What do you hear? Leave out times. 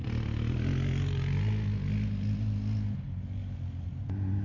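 ATV (quad bike) engines running and revving, rising and falling in pitch with the throttle.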